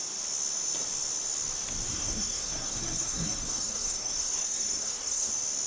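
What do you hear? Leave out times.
Steady, high-pitched chorus of insects trilling without a break.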